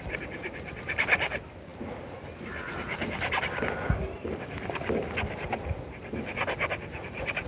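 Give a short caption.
A bare hacksaw blade, held in the hand, sawing back and forth across a 25 mm armoured power cable. The strokes come in several runs with short pauses between them.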